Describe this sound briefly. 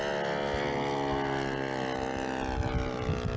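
Engine of a radio-controlled model biplane running in flight, its pitch slowly dipping and rising as the plane moves across the sky.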